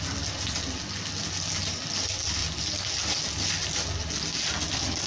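Crushed garlic frying in soybean and coconut oil in a wok: a steady sizzle with scattered crackles and pops, over a low steady hum.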